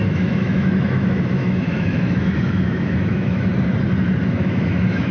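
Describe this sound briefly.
Double-stack intermodal freight cars rolling past: a steady low rumble of steel wheels on the rails, with a high wheel squeal that comes and goes.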